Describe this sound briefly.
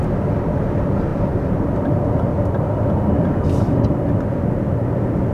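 Steady road and tyre rumble with wind noise inside the cabin of a Lexus RZ 450e electric SUV cruising at motorway speed, with no engine note.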